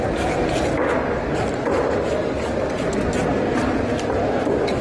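Knife chopping into a large fish on a wooden chopping block: a handful of sharp knocks, roughly a second apart, over steady background noise.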